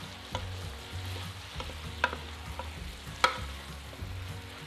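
Chunks of pork shoulder sizzling as they sear in a slow cooker's non-stick pot. A wooden spoon knocks and scrapes against the pot a handful of times as the meat is turned, and the sharpest knock comes about three and a half seconds in.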